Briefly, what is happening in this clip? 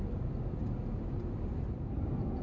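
Steady cabin noise of an Airbus A380 airliner in cruise.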